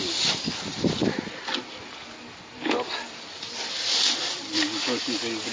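Dry straw rustling and swishing as a pitchfork spreads it, in a few separate strokes.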